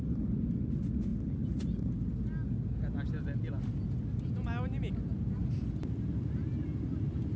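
Steady low rumble of a jet airliner's cabin noise in flight, with faint passenger voices now and then.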